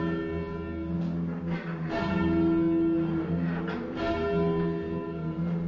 Sammy Hurden and Andy Baker with the Powerstock Ringers in rehearsal
Dorset, UK, 22 November 2012